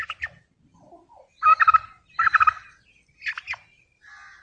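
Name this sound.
turkey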